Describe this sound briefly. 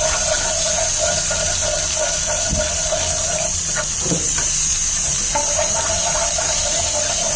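Fish-sauce and chili sauce heating and bubbling in a frying pan while it is stirred with wooden chopsticks: a steady wet hiss with small ticks and a few light knocks of the chopsticks.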